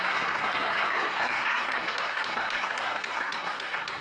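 Audience applauding. The applause thins out to a few separate claps near the end and dies away.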